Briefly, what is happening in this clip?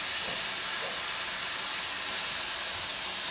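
Steam locomotive hissing steam steadily.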